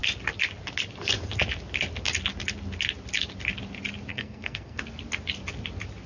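Shih Tzu crunching raw broccoli, a quick irregular run of crisp crunches that thins out near the end.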